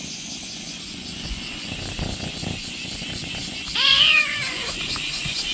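A kitten meows once, about three and a half seconds in, a clear call lasting just under a second. Insects chirr steadily throughout.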